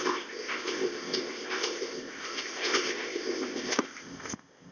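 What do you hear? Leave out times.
Sea water sloshing and splashing close to the microphone in a sea cave.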